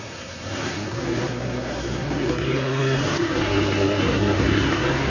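A motor vehicle engine running steadily, its hum building about half a second in and holding, over the rustle of a woven plastic sack as a pillow is pulled out of it.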